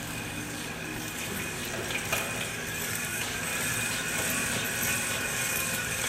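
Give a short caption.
Bicycle on a stand being pedaled.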